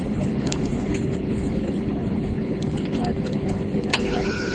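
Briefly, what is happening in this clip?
Steady cabin noise of a jet airliner taxiing, its engines running with an even hum.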